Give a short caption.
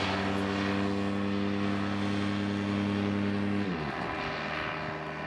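Paramotor trike's engine and propeller running at take-off power, a steady loud drone as the trike runs, lifts off and climbs away.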